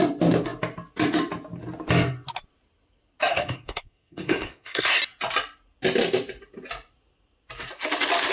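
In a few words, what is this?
candy wrapper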